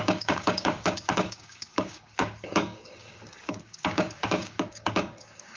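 Thick tomato-and-red-chilli chutney cooking down on high heat in a non-stick pan, sputtering in a rapid, irregular run of sharp pops as it is stirred. The pops thin out in the middle and pick up again about three and a half seconds in.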